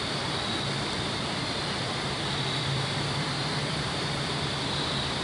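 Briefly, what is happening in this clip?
Steady rush of river water.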